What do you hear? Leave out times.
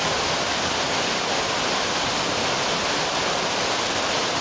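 Waterfall plunging onto rocks and into a pool.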